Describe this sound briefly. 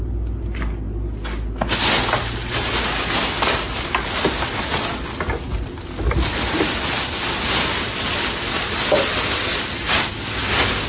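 Plastic packaging crinkling and tearing as it is pulled off the parts of a new espresso machine.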